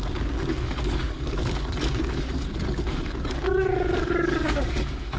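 Mountain bike riding noise: a steady low rumble of tyres on dirt trail and air rushing past the microphone, with scattered clicks and rattles. About three and a half seconds in, a short falling call from a voice cuts through.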